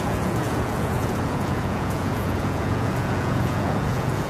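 Steady city street ambience: a continuous wash of traffic and engine noise under a low, even hum, with no single event standing out.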